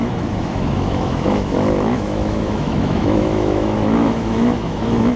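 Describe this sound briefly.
KTM EXC-F 250's single-cylinder four-stroke engine revving hard and dropping again and again as the bike is ridden fast over dirt trails, heard from a helmet-mounted camera.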